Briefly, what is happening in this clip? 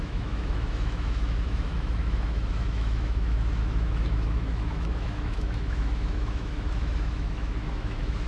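A boat engine running steadily as a low hum, under a steady rumble of wind on the microphone.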